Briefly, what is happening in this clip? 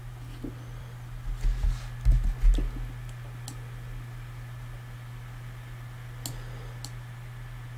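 Sparse, faint clicks of a computer mouse and keyboard.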